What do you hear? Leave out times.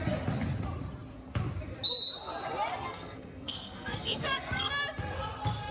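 A basketball dribbling on a hardwood gym floor during play, with players and spectators calling out indistinctly, echoing in a large gym.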